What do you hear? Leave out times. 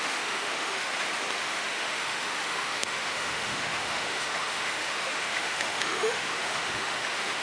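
Steady rain falling on a soggy lawn, puddles and a wet paved path, with occasional louder single drops ticking.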